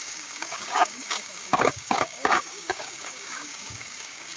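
Chopped banana heart frying in a metal wok with a steady sizzle. A metal spoon scrapes and clicks against the pan as the food is stirred, mostly in the first three seconds.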